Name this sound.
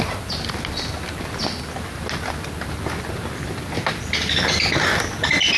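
bird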